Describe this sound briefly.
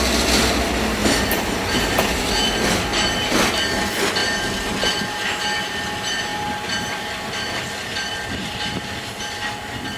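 A long freight train rolling past, its cars rumbling along the rails with steady high-pitched squealing; the sound slowly fades.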